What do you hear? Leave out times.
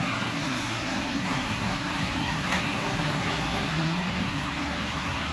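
An engine idling steadily, a low, even hum under a continuous hiss.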